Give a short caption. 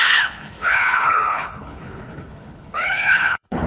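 Two domestic cats yowling at each other in a standoff: four drawn-out, wavering wails.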